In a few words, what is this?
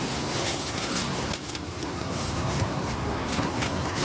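footsteps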